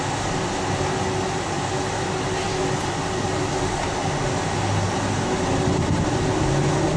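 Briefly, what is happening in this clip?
Tram interior.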